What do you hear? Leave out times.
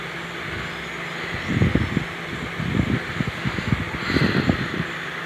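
Distant motor-vehicle noise outdoors.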